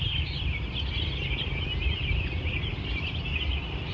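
Many small birds chirping together in a dense dawn chorus, constant throughout, over a steady low rumble.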